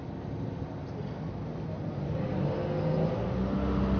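An engine running, rising in pitch from about halfway through and then holding steady.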